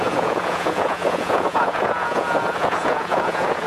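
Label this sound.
boat water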